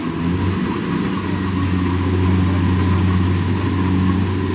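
Kubota rice combine harvester's diesel engine running steadily under load while it cuts rice, rising slightly in pitch and loudness about half a second in and then holding.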